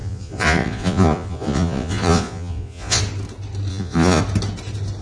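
Metal springform cake pan being handled as its side ring is loosened from a cooled cake: about five light, sharp clicks and knocks spaced out over a faint low hum.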